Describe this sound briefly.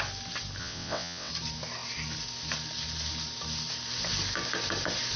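Diced onion, carrot, celery and garlic sizzling in olive oil in a frying pan while a wooden spoon stirs them, scraping and tapping against the pan.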